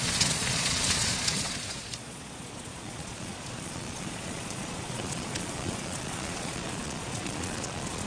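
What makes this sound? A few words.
frying pan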